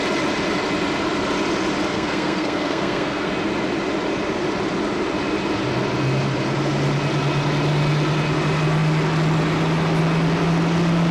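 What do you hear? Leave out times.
Boeing 747-400 freighter's jet engines running on the ground: a steady whine made of several tones over a roar.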